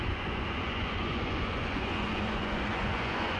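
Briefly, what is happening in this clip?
Airbus A340-300's four CFM56-5C turbofans running at taxi power: a steady jet rush and whine.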